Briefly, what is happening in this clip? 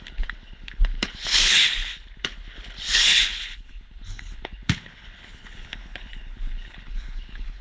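Fireworks going off: a steady scatter of sharp pops and cracks.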